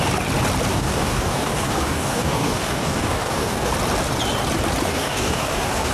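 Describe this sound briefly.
Steady rush of flowing water, even and unbroken.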